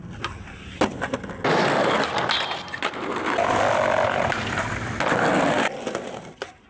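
Skateboard wheels rolling on rough concrete, with several sharp clacks of the board hitting the ground; the loudest comes about a second in.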